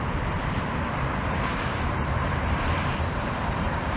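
Steady road-traffic noise, with a few short, faint high chirps.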